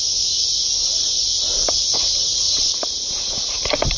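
Footsteps on a dirt and grass trail through brush, scattered soft steps with a cluster of louder crunches near the end. A steady high insect chorus runs behind them.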